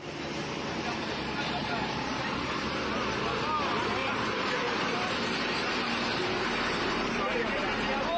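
Crowd of bystanders talking over one another, many voices at once, over steady road traffic noise. The sound cuts out for a moment at the very start.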